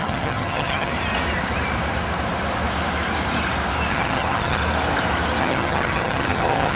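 Steady rush of flowing floodwater from a swollen river, with a few faint bird chirps.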